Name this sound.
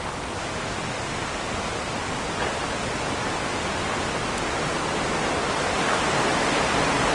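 waterfall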